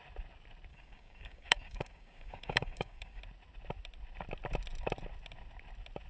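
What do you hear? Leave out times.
Mountain bike rattling down a rough dirt singletrack: frequent sharp, irregular knocks and clatters from the frame, chain and fork over bumps, over a steady low rumble of tyres and wind.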